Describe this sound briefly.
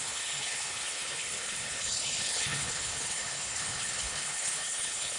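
Dyson Airwrap styler with a 30 mm curling barrel blowing steadily: a rush of air with a steady high-pitched motor whine, the airflow shifting slightly as hair is wound onto and pulled off the barrel.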